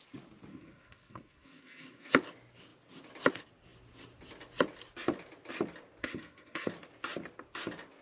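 Chef's knife slicing raw potatoes on a wooden cutting board: sharp knocks of the blade hitting the board, a few scattered ones at first, then a steady run of about two a second through the second half.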